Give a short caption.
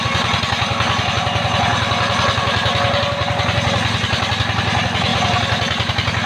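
Engine-driven circular sawmill running steadily, its blade ripping a log lengthwise into planks, over the rapid, even pulsing of the engine.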